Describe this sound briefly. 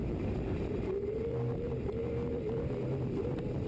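Offshore race boat's engines running at racing speed, loud and close.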